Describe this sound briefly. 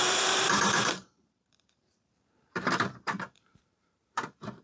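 Cordless drill-driver backing out screws from sheet-metal brackets in about ten short runs.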